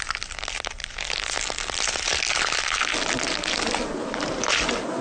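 Wet crunching and crackling chewing sounds of animals feeding on a carcass, a dense run of small crunches with one louder crunch near the end.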